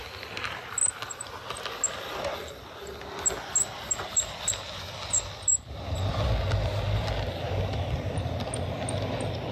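HO-scale model train rolling along the track: a run of sharp, irregular clicks from the wheels over the rails, with a low rumble that gets louder about six seconds in.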